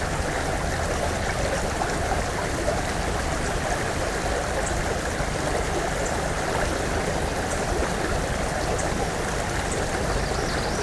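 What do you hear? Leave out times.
Creek water running steadily, a faint, even rush.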